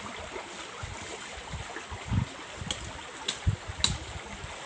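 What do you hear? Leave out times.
Shallow river flowing steadily.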